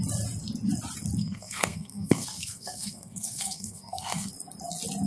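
A hand squishing sliced onions into a thick, damp gram-flour batter in a glass bowl: faint wet squelching about twice a second, with two sharp clicks about one and a half seconds in.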